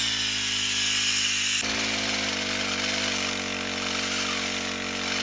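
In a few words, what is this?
pole saw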